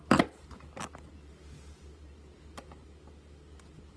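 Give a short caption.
Handling noise: a handful of knocks and taps as a phone is carried and set down on a desk.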